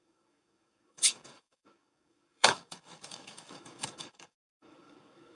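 Nail foil being handled and pressed onto a rock with gloved fingers: a sharp click, then a louder one, followed by a couple of seconds of crackly rustling.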